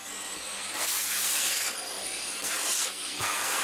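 Vacuum cleaner switched on: its motor whine rises in pitch as it spins up, then it runs steadily with a loud suction hiss that swells several times as the nozzle is worked around.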